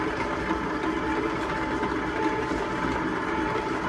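Electric stand mixer running steadily, its motor giving an even hum with a thin whine as the beater turns through dry bath bomb powder.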